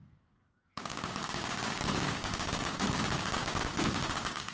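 A string of firecrackers laid along the street, a batteria ground fireworks display, going off in a rapid, continuous volley of bangs that starts about a second in, with heavier reports about once a second.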